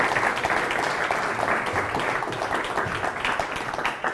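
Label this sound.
audience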